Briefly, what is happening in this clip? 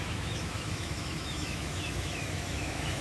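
Diesel locomotive running steadily on the move, a continuous low rumble heard from on board the train.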